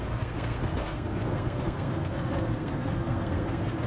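Steady engine and tyre rumble heard from inside a moving vehicle, with faint light rattles.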